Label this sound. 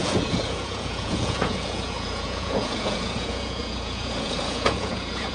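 ATV engine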